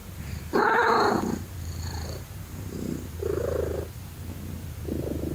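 Grey tabby kitten purring steadily and low, with a short, louder pitched sound about half a second in and a few softer ones after.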